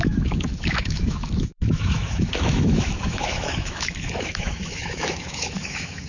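Shallow water sloshing and splashing, with scattered small clicks and knocks from handling, broken by a brief dropout about one and a half seconds in.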